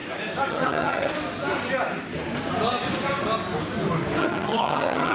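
Mostly speech: several people talking over one another throughout.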